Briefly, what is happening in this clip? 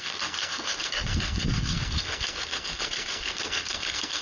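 Hand pruning saw cutting through the fibrous seed stalk of a Trachycarpus palm, in rapid, even back-and-forth strokes.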